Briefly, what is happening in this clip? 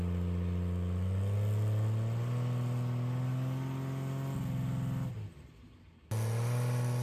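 Cummins diesel drag truck engine under full throttle on a launch.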